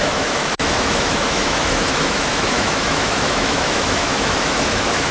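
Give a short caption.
Steady rainfall.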